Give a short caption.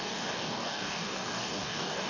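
Alexandra Falls, a large waterfall on the Hay River, pouring into its gorge: a steady, even rush of falling water.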